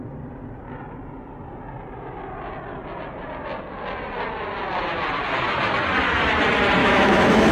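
Eurofighter Typhoon jet taking off on afterburner, its twin EJ200 engines growing steadily louder toward the end with a sweeping, phasing rush.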